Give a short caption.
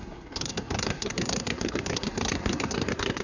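A small engine-like chugging from a DIY toy diesel locomotive, a fast run of pulses that speeds up and slows down several times.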